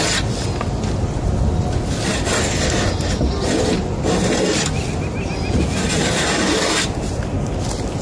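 A short wooden-handled hand hoe scraping and raking soiled litter and chicken manure across a wooden coop floor in repeated strokes, the longest and loudest right at the start and again about six and a half seconds in.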